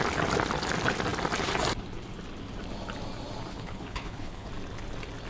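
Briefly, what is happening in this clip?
Braised mackerel simmering in a wok of thick sauce.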